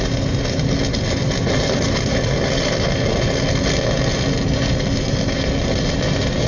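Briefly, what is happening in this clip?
E6010 stick electrode arc crackling and hissing steadily during an open-root pass, with a steady low hum underneath. The arc is being pushed through the gap so that it blows out the back of the joint, which gives a different sound than welding with backing.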